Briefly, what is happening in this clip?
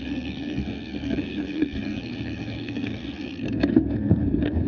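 Wind buffeting an action camera's microphone outdoors: a steady, fluctuating rumbling noise with scattered sharp clicks.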